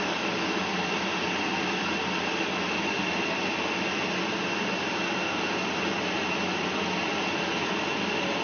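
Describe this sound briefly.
Steady loud drone of heavy airfield machinery.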